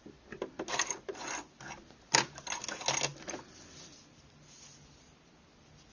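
Sewing machine clicking and clattering irregularly for about three and a half seconds, the loudest click about two seconds in, then only faint room noise.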